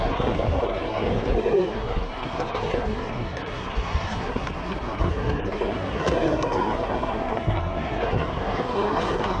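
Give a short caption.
Super73 R electric bike's hub motor whining as it rides, its pitch rising and falling with speed, over a steady low rumble of wind on the microphone.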